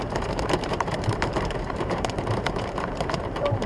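Heavy rain drumming on a car's roof and windscreen, heard from inside the cabin as many sharp taps over a steady hiss, with the car's engine running low underneath as it creeps along.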